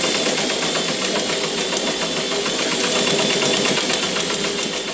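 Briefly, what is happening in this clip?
Jones 104 electric sewing machine stitching fast through thick layers of denim, a quick, steady needle clatter.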